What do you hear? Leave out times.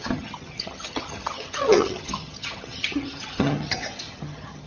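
Eating sounds: a hand squelching through watered rice on a steel plate.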